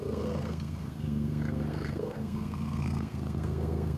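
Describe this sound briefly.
Kitten purring steadily, rising and falling with each breath, with faint licking sounds as it grooms its paw.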